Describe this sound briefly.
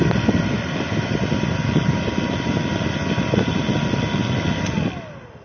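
YS.Tech FD1270157B-1F 70 mm 12 V fan running at full speed, a loud rush of air with a steady whine.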